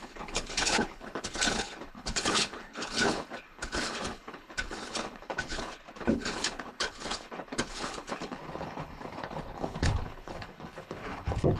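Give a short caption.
Hand-tool work in packed earth and wood: irregular knocks, thuds and scrapes as clods and chunks are struck and moved.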